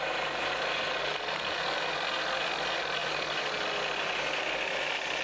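Spindle of a three-phase Bridgeport vertical turret mill with a variable-speed head running steadily in low range (back gear engaged), a constant machine hum with several steady whining tones.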